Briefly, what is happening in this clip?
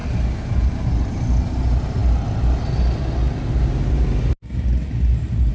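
Large coach buses' diesel engines running close by as they pull in, with motorbikes passing.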